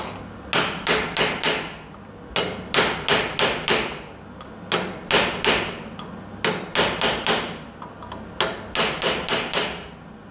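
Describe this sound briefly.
A hammer striking a hand-held chisel on hot steel at the anvil, sharp metallic taps each with a short ring, as the chisel cuts detail into the steel.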